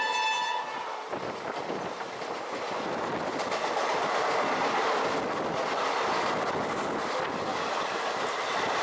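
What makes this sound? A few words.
train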